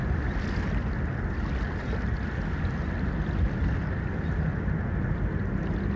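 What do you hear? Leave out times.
Steady wind rumbling on the microphone over small river waves lapping in the shallows.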